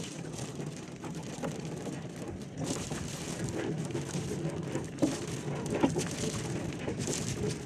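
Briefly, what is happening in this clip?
A wet fish-trap net being handled: water dripping and mesh rustling, with a few light knocks.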